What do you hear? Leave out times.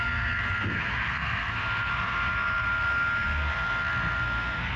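N scale model train running on its track: a steady whir with a thin, high, constant whine.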